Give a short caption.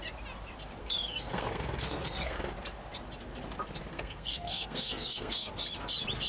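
Aviary finches and canaries chirping with short, high calls, with wings flapping as birds fly between perches.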